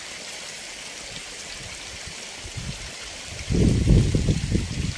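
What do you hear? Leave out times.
Water running out of a gated irrigation pipe into the furrows, a steady hiss and trickle.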